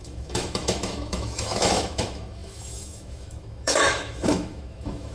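A plate being set over a stainless steel bowl as a lid, clattering and clinking against the metal rim. A few light knocks come first, then the loudest clatter a little past three and a half seconds in, with a smaller knock just after.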